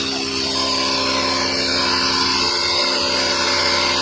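SunJoe AutoJoe ATJ-Air1-HYB portable tire inflator running on 12 V DC power, its compressor running steadily with a hum of several tones as it pumps a car tire. The sound cuts off suddenly at the very end.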